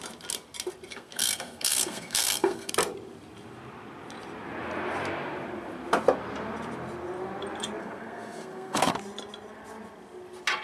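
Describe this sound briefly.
Socket ratchet clicking in short bursts as the bolts holding the flywheel screen of a Briggs & Stratton 18 hp horizontal engine are backed out.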